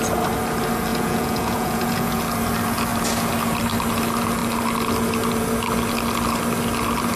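Rotary pump of a Rocket Giotto Evoluzione V2 espresso machine running during a shot, a steady even hum with the brew pressure holding at about 9 bar.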